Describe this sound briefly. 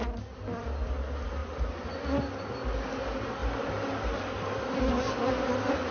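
Honeybees buzzing over an open hive full of frames: a steady hum with a low rumble underneath.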